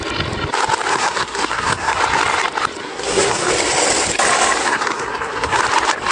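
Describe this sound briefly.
Many glass marbles rolling and rattling through grooves carved in wooden boards, a continuous clattering full of small clicks as they knock against the wood and each other.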